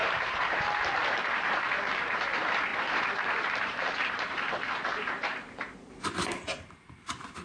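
Applause that fades out about five seconds in, followed near the end by a few sharp knife cuts through eggplant onto a cutting board.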